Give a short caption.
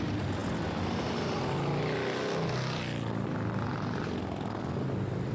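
A steady stream of large touring motorcycles riding past, their engines making one unbroken drone.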